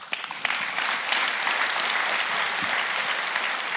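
Large audience applauding, swelling within the first second and then holding steady.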